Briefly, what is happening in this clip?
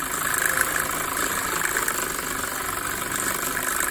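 Bowman E158 model live-steam engine running steadily, a fast even beat of exhaust steam over a constant hiss.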